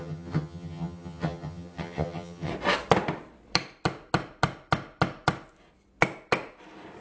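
A magnet-and-steel-block assembly being worked into place by hand: scraping and small clicks, then a quick run of about eight sharp knocks at roughly four a second, and two more a little later, as the block is struck to seat it.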